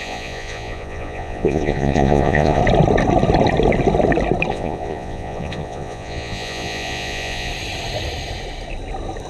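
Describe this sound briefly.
Scuba diver's regulator breathing, heard underwater.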